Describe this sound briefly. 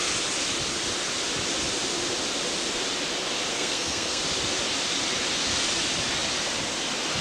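Steam-hauled passenger train passing.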